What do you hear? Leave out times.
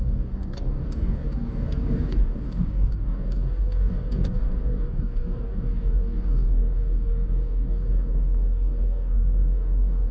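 Cabin sound of a 2010 Skoda Fabia II's 1.6 TDI four-cylinder diesel driving: low engine and road rumble with a regular turn-signal ticking.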